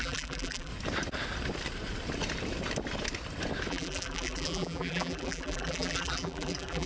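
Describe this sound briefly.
Mountain bike riding fast down dirt singletrack: wind buffeting the camera microphone, tyres rolling on dirt, and the bike rattling and clattering over bumps.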